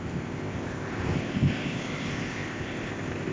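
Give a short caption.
An engine passing by.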